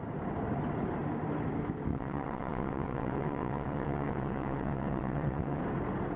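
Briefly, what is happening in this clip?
Diesel engine of a large three-axle touring coach running steadily as it drives slowly past, with a couple of brief knocks along the way.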